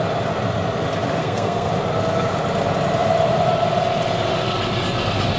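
Steady engine drone with a constant mid-pitched whine running through it, heard inside a sailboat's cabin.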